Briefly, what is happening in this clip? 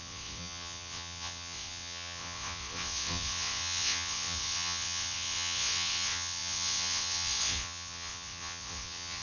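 Food frying in hot oil in a pan.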